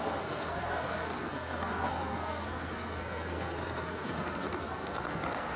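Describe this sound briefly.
Large-scale model freight cars rolling along the track, heard from aboard the train: a steady rolling rumble of wheels on rail with scattered clicks from the rail joints.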